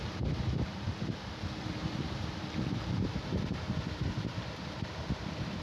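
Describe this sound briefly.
Wind buffeting the microphone in irregular gusts over the steady, rain-like splashing hiss of paddlewheel aerators churning a shrimp pond.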